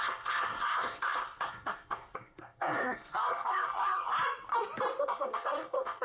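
Hearty, high-pitched laughter in quick pulses, in two long fits with a short break about two and a half seconds in.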